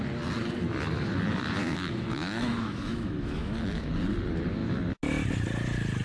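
Dirt bike engines revving up and down, their pitch rising and falling. A hard cut about four and a half seconds in brings in another motorcycle engine, which grows louder near the end.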